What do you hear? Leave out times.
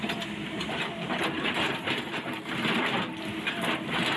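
Broken quarry stone crunching and clattering under an excavator bucket, over the steady running of the SANY excavator's diesel engine.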